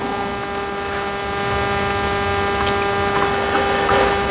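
Steady electrical mains hum from workbench equipment, with a few faint light ticks and a short rush of noise near the end.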